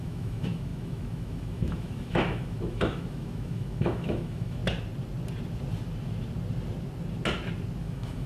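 Scattered knocks and clicks of a power cable being worked out through a wall opening, about half a dozen, the sharpest a little over two seconds in, over a steady low hum.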